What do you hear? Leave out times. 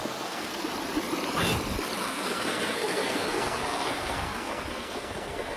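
Steady rushing, water-like noise.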